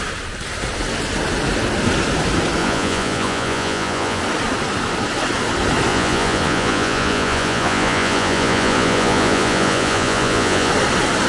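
Small ocean waves breaking and washing up over a sandy shore: a steady rush of surf that swells and eases, dipping about half a second in and again near the end.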